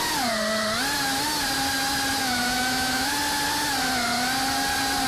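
FPV quadcopter's brushless motors and propellers whining loudly, heard from the onboard camera. The pitch climbs at the start, drops about half a second in, then holds steady with small wobbles.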